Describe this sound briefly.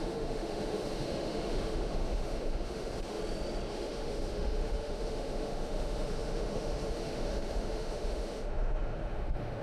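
Grob G120TP's Honeywell TPE331 turboprop starting up: a high whine rising steadily in pitch as the engine spools up.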